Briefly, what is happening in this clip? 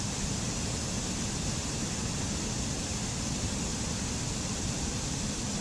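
Mountain stream rushing down small cascades over rocks: a steady, even rush of water with a deep low rumble and a bright hiss, unchanging throughout.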